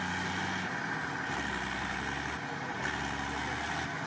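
Mercedes Unimog truck's engine running steadily while the truck, bogged to its axles in mud, is being winched out.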